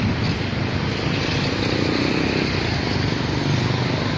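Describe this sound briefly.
Road traffic: a motor vehicle's engine running past over a steady rumble.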